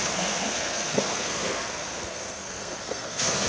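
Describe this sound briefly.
Small waves washing up on a sandy beach.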